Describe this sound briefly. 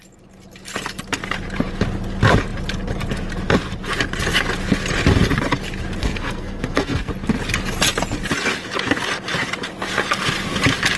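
A sneaker shipping package being torn and cut open by hand: a dense run of crinkles, rips and clicks of plastic and cardboard, with keys jangling as they are used on the tape.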